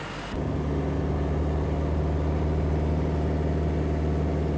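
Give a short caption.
Street traffic noise.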